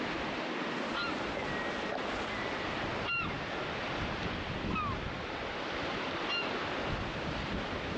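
Steady wash of the sea against the rocky shore below, with a bird calling four times in short calls, the loudest about three seconds in.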